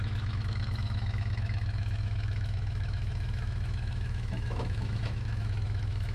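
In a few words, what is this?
car engine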